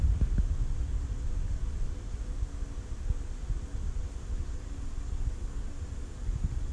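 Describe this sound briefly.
Steady low rumble with a faint hum from aquarium pumps and circulating water, swelling and easing slightly in loudness.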